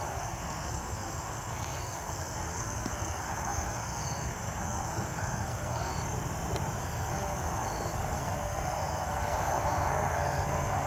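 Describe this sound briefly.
Crickets chirping steadily in a fast, even pulse.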